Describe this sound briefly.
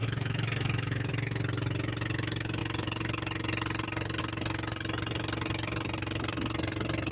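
Outrigger fishing boat's engine running steadily under way, a deep, even hum, with water rushing along the hull.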